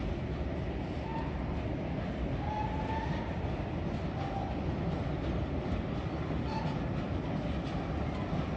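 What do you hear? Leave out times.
Train of PCA cement tank wagons rolling past over the rails: a steady rumble with faint clicks as the wheels run over rail joints.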